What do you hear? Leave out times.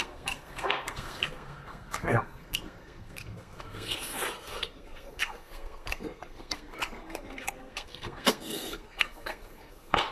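Close-miked wet sucking and slurping as marrow is drawn out of short pieces of braised lamb shank bone, mixed with chewing and mouth clicks.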